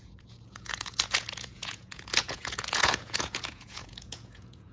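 Foil wrapper of a trading-card booster pack crinkling as it is torn open and the cards are pulled out: a dense run of irregular crackles starting about a second in, loudest around three seconds, then dying away.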